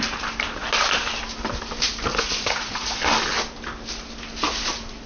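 Plastic packaging and a small cardboard toy box being handled and opened, with irregular crinkling and rustling and a sharp click about three seconds in.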